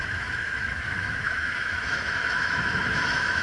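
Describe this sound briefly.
Triumph Explorer three-cylinder motorcycle ridden slowly, its engine running with a steady high-pitched hum over a low, uneven rumble of tyres on cobblestones.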